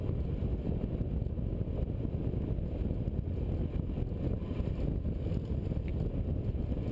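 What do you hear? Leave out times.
Rushing wind noise and tyre rumble from a downhill mountain bike ridden fast, heard through a helmet-mounted camera's microphone.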